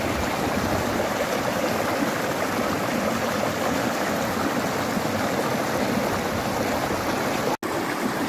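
Shallow stream rushing and splashing steadily over mossy rocks in a small cascade. The sound cuts out for an instant about seven and a half seconds in, then resumes.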